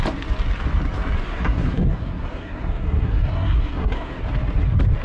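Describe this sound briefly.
Mountain bike riding fast down a dirt forest trail: knobby tyres rolling over stones and roots, with rattles and a few sharp knocks from the bike, and wind on the microphone.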